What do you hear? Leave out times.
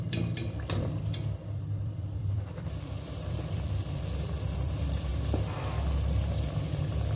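A wire skimmer clinks a few times against the pot as fried pieces of Somali bur dough are lifted from the oil.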